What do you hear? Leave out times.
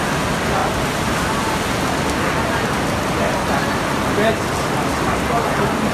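Heavy rain falling steadily on a wet street and pavement, an even hiss of rain that never lets up.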